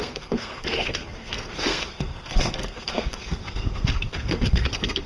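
Footsteps and a Labrador's claws on wooden deck stairs, an uneven run of knocks and clicks with low thumps.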